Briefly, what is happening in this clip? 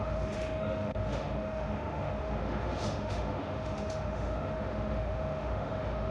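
Steady mechanical hum with one strong constant tone and a low rumble underneath.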